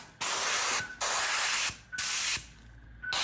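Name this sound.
dental air syringe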